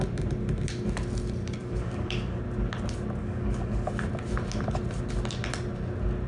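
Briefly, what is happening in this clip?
A sheet of paper being folded and creased by hand on a tabletop: faint scattered crinkles and taps.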